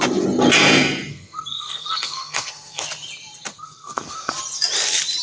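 A long galvanized steel pipe scraping as it is slid onto a pickup's load bed, loudest about a second in, followed by a few sharp knocks. Small birds chirp briefly now and then.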